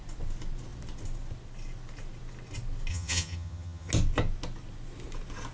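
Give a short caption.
Small metallic clicks and scrapes of a socket and fingers working the brass nuts that hold a cast-iron phonograph motor to its mounting plate.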